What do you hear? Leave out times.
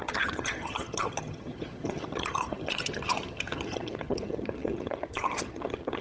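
Close-miked eating of cheese pizza topped with fries: biting and chewing, with frequent crisp crunches of the baked crust coming irregularly all the way through.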